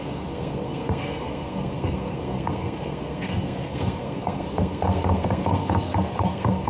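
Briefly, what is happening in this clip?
A kitchen knife chopping on a cutting board.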